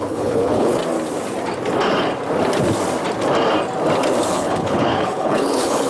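Letterpress printing press set going with two sharp clacks, then running with a steady, repeating mechanical clatter of its grippers and cylinder as it prints sheets.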